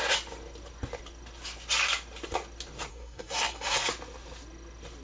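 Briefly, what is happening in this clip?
Baseball trading cards being slid and flipped through by hand.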